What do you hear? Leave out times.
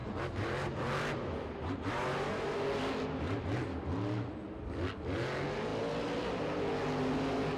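Monster truck's supercharged big-block V8 revving hard and backing off again and again during a freestyle run, its pitch rising and falling throughout. Frequent sharp bangs are mixed in.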